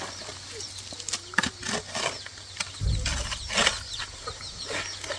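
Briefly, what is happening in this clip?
Shovel digging into stony, gravelly ground: repeated scrapes and clinks of the blade against gravel and rocks.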